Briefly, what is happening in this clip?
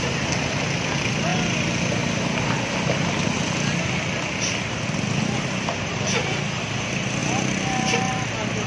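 Diesel engine of a Hino R260 tour bus running as the bus turns in and manoeuvres, a steady low rumble, with road traffic and voices around it.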